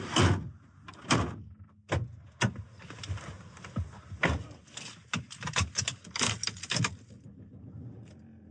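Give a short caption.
Boards and gear being handled and loaded into the back of a car.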